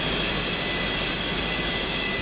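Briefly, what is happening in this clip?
Northern Rail Class 333 electric multiple unit running past at close range, with a continuous rumble of wheels on rail.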